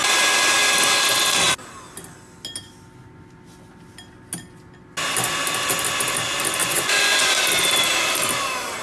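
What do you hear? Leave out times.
Electric hand mixer whipping egg whites into meringue in a glass bowl, running in two spells.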